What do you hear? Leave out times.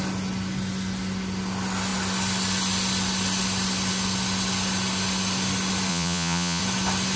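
Hot-air SMD rework station blowing over a motherboard to reflow a small coil into place: a steady fan hum under a rushing hiss of air that swells and dips as the nozzle moves.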